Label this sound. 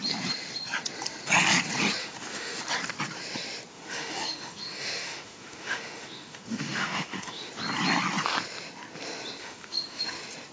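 dog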